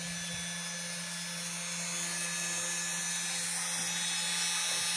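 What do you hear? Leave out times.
Vevor 3018 Pro desktop CNC engraver running.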